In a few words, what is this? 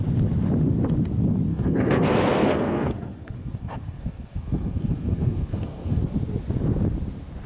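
wind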